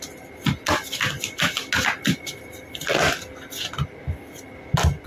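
Tarot cards handled and shuffled by hand: irregular light clicks and snaps of card against card, with one longer brushing sweep about two and a half seconds in.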